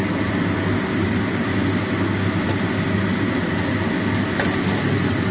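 Stir-fry cooking in a wok: food sizzling under a steady low rumble, with a few faint clicks.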